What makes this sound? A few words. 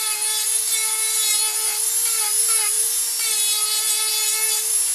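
rotary tool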